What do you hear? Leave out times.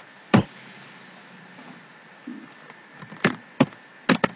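Computer keyboard keys pressed one at a time in slow hunt-and-peck typing: about eight separate clacks spaced unevenly. The loudest.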